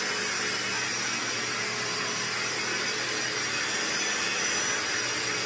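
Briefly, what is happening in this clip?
Carpet-cleaning vacuum running steadily.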